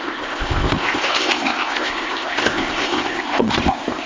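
River water running over rocks: a steady rushing noise, with a few sharp knocks about three and a half seconds in.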